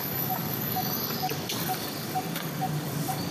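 Outdoor ambience: a short, even note repeating about twice a second, with insect-like buzzing that comes and goes, and a couple of sharp clicks a little before the middle.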